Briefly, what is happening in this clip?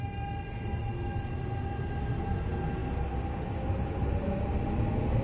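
Kintetsu electric commuter train running at the station, growing louder, its motor whine rising in pitch as it gathers speed.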